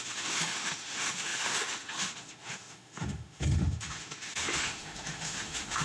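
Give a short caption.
Continuous rustling of bags and gear while rummaging through a backpack.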